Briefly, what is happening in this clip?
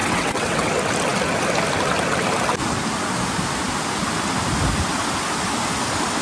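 Roar of Hebbe Falls: a loud, steady rush of falling water. Its tone changes abruptly a few times.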